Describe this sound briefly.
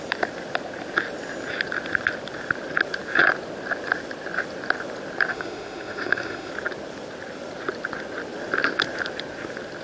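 Underwater sound picked up through a submerged camera: irregular sharp clicks and crackling over a faint steady hiss, with a few louder snaps scattered through.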